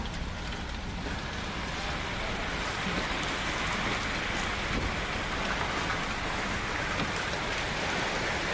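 Heavy rain mixed with hail pouring down, a steady hiss that grows louder about one and a half seconds in.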